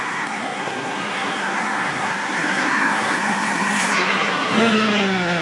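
Road traffic noise from a passing vehicle, slowly growing louder, with a short low tone falling in pitch near the end.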